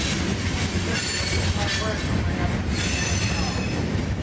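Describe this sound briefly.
Freight train cars rolling past on the near track: a loud, steady rumble of wheels on rail.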